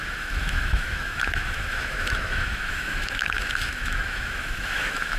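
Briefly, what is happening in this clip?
Dragonfly trimaran sailing fast in a stiff breeze: a steady rush of water along the hulls and wind buffeting the microphone.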